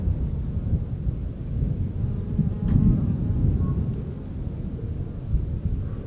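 Crickets chirring steadily as a night ambience, over a low rumble.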